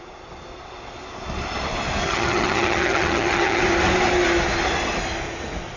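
An electric train passing on rails: wheel-on-rail rumble swells to a peak around the middle and fades away, with a steady whine while it is closest.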